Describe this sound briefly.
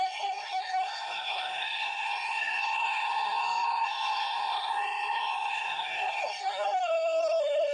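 Several NOAA weather radio receivers sounding their alert alarms together for a Special Marine Warning.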